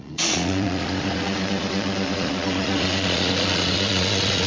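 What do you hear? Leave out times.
Faema E71 espresso machine.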